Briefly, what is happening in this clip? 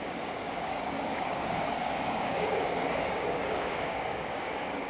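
Metro train running, heard from inside the passenger car.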